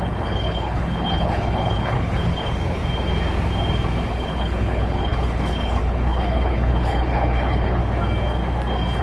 Xingzhu St., East Dist., Hsinchu City - Close to the rails
Traffic sound, Train traveling through, Construction sound
Zoom H2n MS+XY